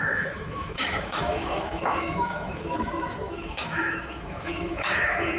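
Stirring and scooping in a pan of simmering vegetables: a flat spatula and a steel spoon give about six light, sharp clicks against the non-stick pan and each other over a faint background hiss.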